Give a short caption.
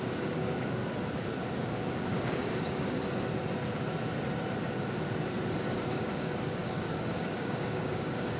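Steady machinery hum: an even rumbling noise with several held tones laid over it, unchanging throughout.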